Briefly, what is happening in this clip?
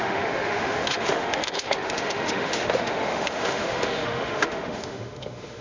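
Inside a vehicle's cab driving slowly over a snowy dirt track.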